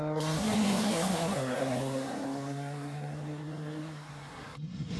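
Ford Focus engine heard through its aftermarket full exhaust while driving, a steady exhaust note with rushing wind noise from about half a second in. The pitch drops about one and a half seconds in and the note fades out, followed near the end by passing traffic.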